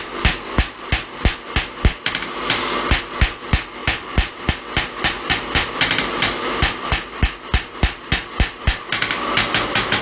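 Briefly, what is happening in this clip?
Hand hammer striking a gyuto knife blade on a steel post anvil.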